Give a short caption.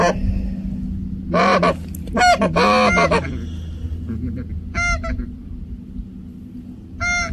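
Wild geese honking.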